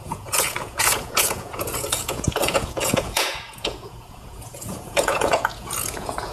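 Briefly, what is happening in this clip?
Socket ratchet clicking in short irregular runs, with metal tool clinks, as the oil filter is fitted and tightened on a VW 2.0T TSI engine.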